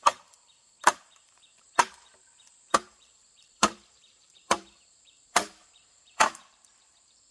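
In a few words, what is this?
bamboo chopping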